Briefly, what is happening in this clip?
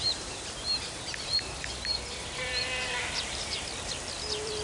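Outdoor summer ambience: an insect buzzing past a couple of times.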